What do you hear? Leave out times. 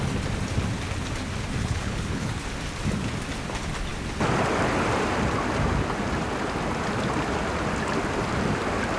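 Heavy rain pouring steadily, with thunder rumbling low underneath. The sound of the rain shifts abruptly several times.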